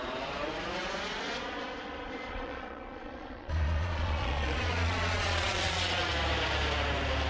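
Kingtech K102 model jet turbine in flight, a continuous jet whine and rush that sweeps in pitch as the jet passes. About three and a half seconds in, the sound jumps abruptly louder with a steady low rumble added, peaking a couple of seconds later.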